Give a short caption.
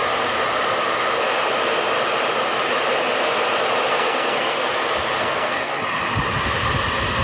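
Handheld hair dryer running steadily on the iPad, a loud continuous blowing whir.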